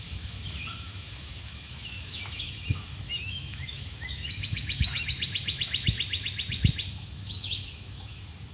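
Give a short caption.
Songbirds chirping.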